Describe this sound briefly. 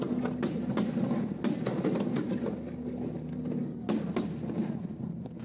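Fireworks display: aerial shells bursting overhead in quick clusters of sharp bangs and crackles.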